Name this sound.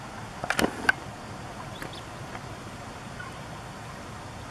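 ambient noise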